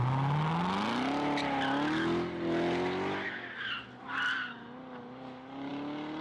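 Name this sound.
sports car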